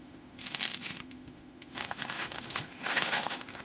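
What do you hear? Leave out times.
Fingers handling the pieces of a DIY candy kit: scattered small clicks and taps.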